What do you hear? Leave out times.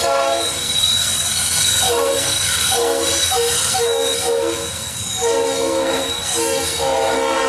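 Norfolk Southern freight locomotive passing close, engine running under a steady high wheel squeal, sounding its multi-tone air horn in four groups of short blasts.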